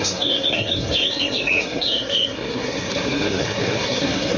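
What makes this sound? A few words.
bird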